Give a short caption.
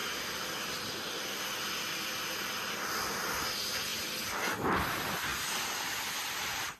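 Hokwang (Dolphin) hand dryer starting as hands go under it, running with a steady loud rush of air.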